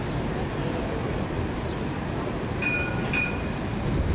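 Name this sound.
tram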